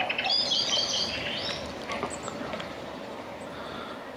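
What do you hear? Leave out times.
Small birds calling faintly: a quick even series of ticks.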